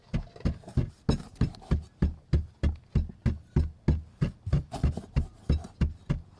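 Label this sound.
knife chopping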